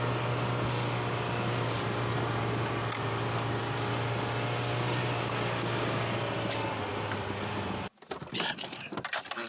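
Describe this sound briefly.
Car engine droning steadily as the car drives, heard from inside the cabin.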